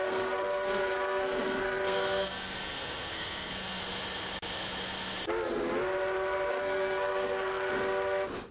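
Steam locomotive whistle blown in two long blasts of about three seconds each, several pitches sounding together. Between the blasts is a stretch of hissing noise with a faint low hum.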